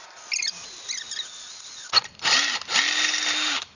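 Cordless drill boring a hole through the side of a metal scooter deck: a short burst of the motor a little past one and a half seconds in, then a steadier run of about a second near the end, its whine rising and then holding until it stops. This run finishes the first hole.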